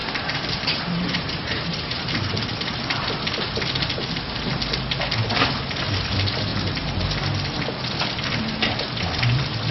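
Felt-tip marker writing on a whiteboard: faint, irregular scratching strokes over a steady background hiss.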